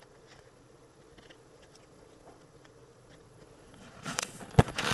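Low room noise with a few faint ticks, then about four seconds in a run of loud rustles and knocks close to the microphone as the trading cards and the recording device are handled.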